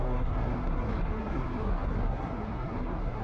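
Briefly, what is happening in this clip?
Airflow rushing over an RC glider in flight, picked up by its onboard keychain camera's microphone as a steady rushing noise.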